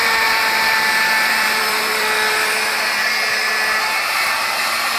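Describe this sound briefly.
Ryobi plunge router running steadily while cutting a scarf bevel in plywood in a scarf jig. Its whine dips and shifts slightly in pitch a few times as the bit bites into the wood.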